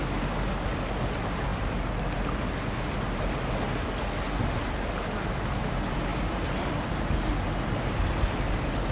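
Steady wind and river-water noise, with wind rumbling on the microphone and a few stronger gusts near the end.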